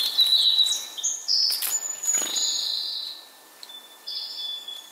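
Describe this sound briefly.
Small songbirds giving short chip calls and chirps, many in quick succession throughout, with a few brief sharp clicks cutting in among them.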